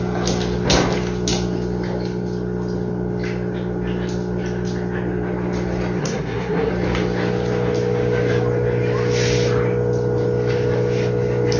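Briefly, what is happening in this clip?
Siberian husky in labour panting as she paces restlessly.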